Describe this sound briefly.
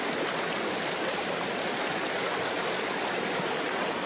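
Shallow rocky river running over stones and rock ledges in riffles: a steady, even rush of water.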